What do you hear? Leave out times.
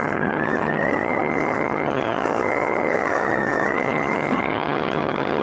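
Snowboard riding down firm, partly icy groomed snow: the board's edges scrape and hiss steadily, mixed with wind rushing over the microphone.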